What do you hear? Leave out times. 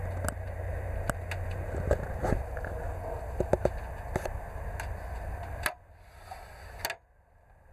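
Steady low rumble inside a TGV EuroDuplex carriage, with scattered clicks and knocks from the seat's plastic and metal fittings being handled, such as the fold-down tray table.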